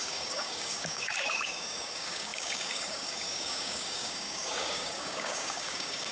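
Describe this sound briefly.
Shallow river water trickling and splashing as a person wades and works in it.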